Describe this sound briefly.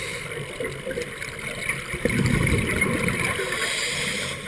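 Scuba diver breathing through a regulator underwater.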